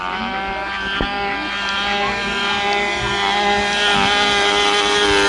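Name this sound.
model airplane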